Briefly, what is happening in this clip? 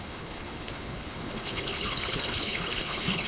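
Scuba regulator breathing underwater.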